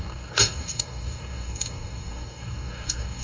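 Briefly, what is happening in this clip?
Scattered sharp clicks and scrapes of a blue plastic pry tool working glued battery cells and adhesive loose from the aluminium top case of a 15-inch Retina MacBook Pro, with a few louder clicks among them. A low steady hum runs underneath.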